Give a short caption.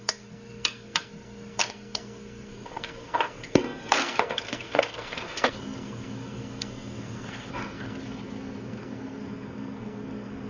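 Ramen stock being poured and strained between pots.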